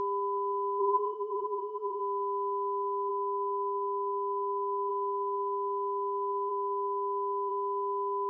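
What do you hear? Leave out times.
Television test-card tone: a steady, unbroken test signal of pure tones, a lower one and a higher one sounding together, broadcast with the test card during a technical test transmission.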